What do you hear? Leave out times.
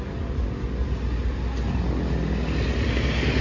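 Motorcycle engine running as it approaches, the low steady rumble growing louder.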